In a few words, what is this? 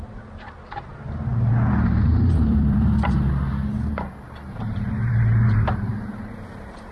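firewood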